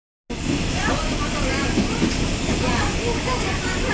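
Steady rumble and hiss of an electric commuter train running along the track, heard from inside the carriage, with indistinct voices talking over it. The sound comes in abruptly about half a second in.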